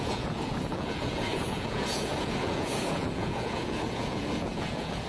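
Kamayani Express passenger train running at speed, heard from aboard: a loud, steady rumble and clatter of wheels on the rails, with two brief harsher bursts about one and a half and two and a half seconds in.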